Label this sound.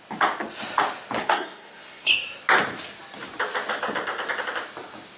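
table tennis ball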